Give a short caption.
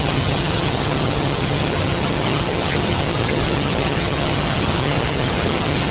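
Wind buffeting the phone's microphone: a steady rushing rumble.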